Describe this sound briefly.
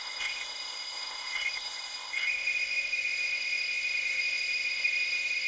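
Voxelab Proxima resin 3D printer starting its print.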